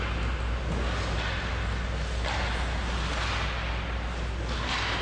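Hockey skate blades scraping and carving on the ice, several short hissing scrapes a second or two apart, over a steady low hum.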